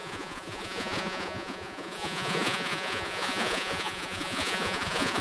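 Small sea waves breaking and washing up a sandy shore, with some wind on the microphone. The surf gets louder about two seconds in.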